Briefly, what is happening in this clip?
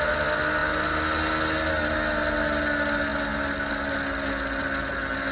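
Racing sidecar's engine at full race pace, heard onboard with wind rush.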